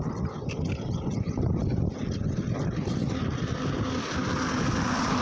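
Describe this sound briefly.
Wind rushing over the microphone of a phone riding on a moving bicycle, mixed with the noise of highway traffic, including trucks.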